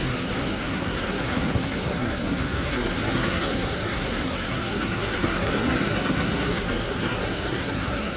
Soundscapes > Urban
Cargo Train 2
Cargo train loaded with brand new vehicles passing by and recorded at close range. Recorded on Zoom H4n Pro (stock mics)
ambient, cargo, freight, industrial, locomotive, metal, rail, railway, rumble, train, transportation